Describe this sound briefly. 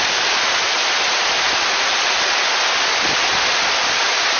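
Japanese garden waterfall: a steady rush of falling water.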